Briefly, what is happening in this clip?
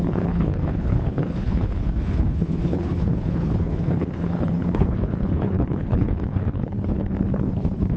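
Model aircraft's motor and propeller running steadily with a low hum, heard from the onboard camera under heavy wind rush on its microphone as the aircraft climbs.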